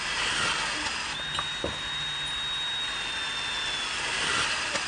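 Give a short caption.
Bosch 18V cordless compact band saw with a 14–18 TPI blade cutting through half-inch EMT steel conduit.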